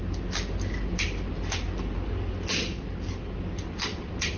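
Custom KJW Shadow 2 gas blowback airsoft pistol firing about half a dozen sharp shots at uneven intervals. The shots are a lock-back test: the pistol is fired to check that the slide locks back on an empty magazine.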